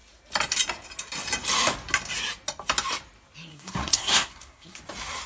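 Young cat hissing and spitting defensively in a run of sharp, repeated bursts, with a short low growl about three and a half seconds in and again near the end.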